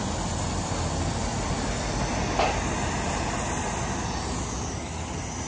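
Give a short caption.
Steady rushing airport apron noise.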